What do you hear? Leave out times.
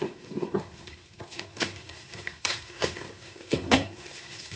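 Black plastic bag wrapping and tape being crinkled and torn off a cardboard parcel by hand, in irregular crackles and rips.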